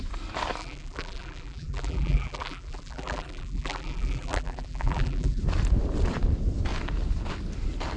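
A hiker's footsteps on a mountain trail at a steady walking pace, about two steps a second, over a low rumble that grows louder about halfway through.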